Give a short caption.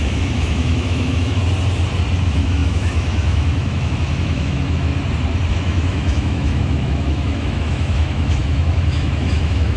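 Hitachi diesel-electric locomotive pulling a container freight train past close by, its engine and wheels making a loud, deep, steady rumble. Through the later part the loaded container wagons are rolling past on the rails.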